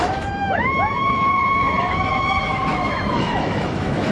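Several roller coaster riders screaming in long held, overlapping cries at different pitches, each sliding down at its start and then holding steady, over the low rumble and wind noise of the moving ride.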